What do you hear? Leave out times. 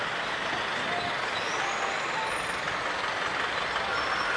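Steady city-street traffic noise from buses and other motor vehicles, with a few scattered short beeps over it.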